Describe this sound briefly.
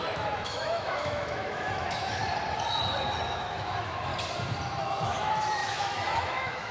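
Indoor basketball game: a ball bouncing on a hardwood court with frequent sharp knocks, over steady echoing chatter from spectators and players in the gym.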